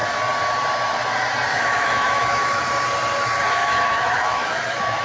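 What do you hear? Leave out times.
Conair 1875 hand-held hair dryer running steadily, an even rush of blown air with a thin steady whine over it, swelling a little now and then as it is moved through the hair.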